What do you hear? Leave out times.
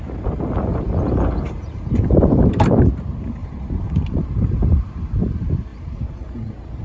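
Wind buffeting the microphone in uneven gusts.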